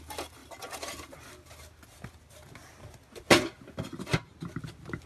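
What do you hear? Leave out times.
Metal lid set down onto a metal can of smouldering sawdust for the raku reduction that blackens the pieces.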